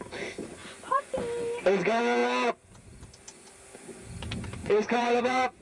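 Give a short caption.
Raised voices calling out in short bursts.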